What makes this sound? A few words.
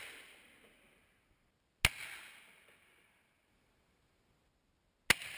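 rifle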